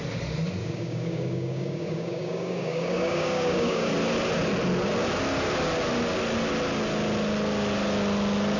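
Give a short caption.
Carbureted Chevy 383 stroker small-block V8 with a hydraulic roller cam running on an engine dynamometer. It idles steadily at about 800 rpm.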